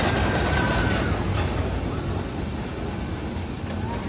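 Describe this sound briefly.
Steady rumble and noise of a busy amusement park.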